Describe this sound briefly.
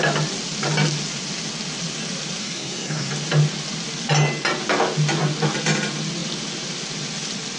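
Chicken and vegetables sizzling steadily on a Blackstone flat-top griddle, with a metal spatula scraping and clicking on the steel plate now and then.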